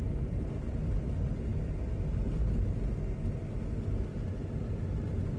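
Ford Mondeo driving on a snow-covered road, heard from inside the cabin: a steady low rumble of engine and tyre noise.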